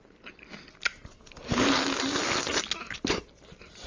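Close-miked eating of a ripe yellow peach: wet, juicy bites with scattered small clicks, then a long, loud slurp of flesh and juice about two seconds in, and a few more bites after it.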